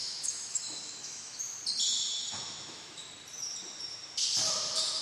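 Basketball sneakers squeaking over and over on an indoor court floor, with a few thuds of a basketball bouncing.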